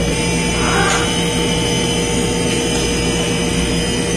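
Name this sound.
electrical hum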